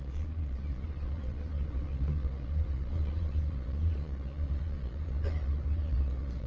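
Inside an NJ Transit Multilevel passenger coach running at speed: a steady low rumble from the train on the rails, with a faint steady hum.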